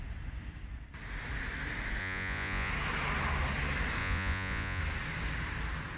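Street traffic: a vehicle passing on the road, its tyre noise swelling to a peak about halfway through and then fading, over a low rumble of wind on the microphone.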